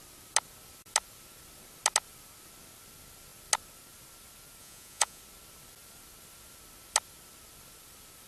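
Computer mouse clicking: seven sharp single clicks at irregular intervals, with a quick double click about two seconds in. Underneath are a faint steady hiss and a thin steady tone.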